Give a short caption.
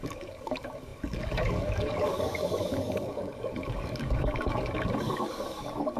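Scuba diver breathing through a regulator underwater.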